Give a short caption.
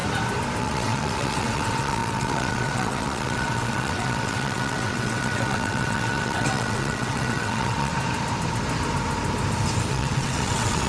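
Bus engine and cab noise heard from inside the cab as the bus crawls through traffic, a steady low rumble.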